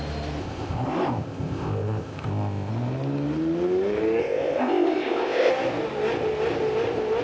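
Ferrari 360 Modena's 3.6-litre V8 idling, then given a sharp blip of the throttle about a second in and a smaller one after it. It then climbs steadily in revs for about three seconds and holds at the rev limiter, the pitch bouncing about three times a second.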